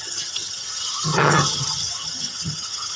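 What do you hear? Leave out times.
Jalebi batter frying in hot oil in a shallow pan: a steady sizzling hiss, with a few sharp knocks.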